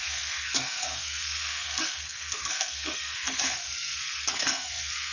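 Potato and elephant foot yam pieces sizzling in hot oil and masala in a steel kadhai while being stir-fried. A metal spatula scrapes and knocks against the pan about once a second over a steady sizzle.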